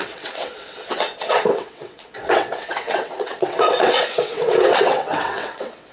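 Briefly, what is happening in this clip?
Irregular clicks, knocks and light clattering from hand work on a floor being prepared for laminate, with some rustling in between.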